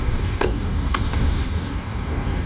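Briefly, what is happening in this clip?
About a dozen light clicks and taps of hand tools and small parts as someone works on the carburetor side of a Mariner 40 hp two-stroke outboard's powerhead, over a steady low rumble.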